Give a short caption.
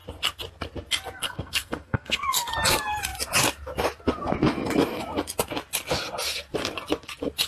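Close-up crunchy chewing of a small fried fish, with crackles and clicks throughout.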